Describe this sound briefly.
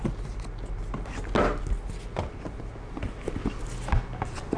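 A cardboard product box is handled and opened with a few knocks and scrapes.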